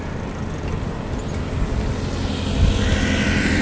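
Wind rumbling on the microphone and road noise while riding a bicycle along a paved road. In the last second or so a motorcycle engine grows louder as it approaches.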